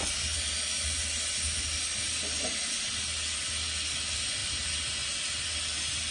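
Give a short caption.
Gas brazing torch burning with a steady hiss and a low rumble of flame, heating the copper pipe joints at a refrigerator compressor. A few faint ticks sound over it.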